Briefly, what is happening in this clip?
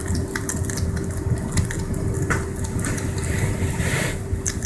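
African pygmy hedgehog chewing mealworms and nosing through the oats: faint, irregular small clicks and crunches, with a faint steady hum behind.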